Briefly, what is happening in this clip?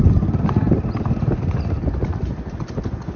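Hoofbeats of a Kathiyawadi mare ridden at a brisk gait on a wet track: a fast run of clip-clop hits over a steady low rumble.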